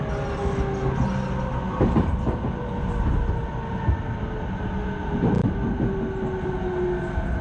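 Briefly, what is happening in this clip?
Electric commuter train heard from inside the car while running and slowing for a station: a steady rumble with a motor whine that falls slowly in pitch. A few sharp clacks come through as the wheels cross rail joints and points.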